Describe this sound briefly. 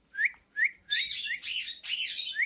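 Alexandrine parakeet calling loudly: a series of harsh screeches, each carrying a whistled note that dips and rises again.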